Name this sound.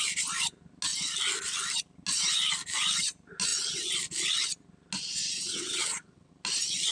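knife sharpening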